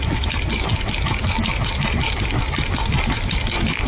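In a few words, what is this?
dog footsteps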